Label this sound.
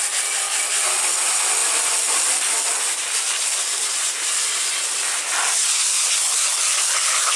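pressure washer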